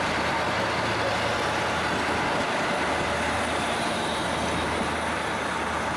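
PESA SA106 diesel railcar pulling away past the platform, its diesel engine running steadily under power with a low hum beneath the rumble of wheels on rails.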